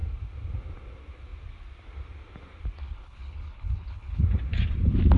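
Wind buffeting the camera microphone, a low rumble that eases off in the middle and rises again near the end.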